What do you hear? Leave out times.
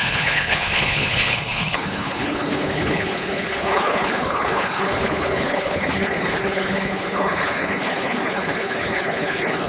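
Metal-cutting machine running steadily, cutting metal under a stream of coolant, with scattered clicks and knocks and a thin high whine.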